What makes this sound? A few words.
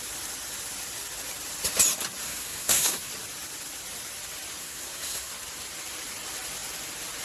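packing machine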